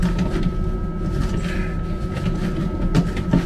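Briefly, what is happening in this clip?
Light clicks and knocks, about eight scattered through, as the parts of a railway carriage's vacuum toilet are handled during refitting of its vacuum-breaker diaphragm. Under them runs a steady low hum with a thin constant whine.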